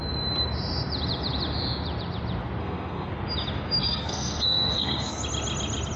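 A small songbird singing two phrases of high, rapid trills, the second phrase higher and more varied, over a steady low rumble.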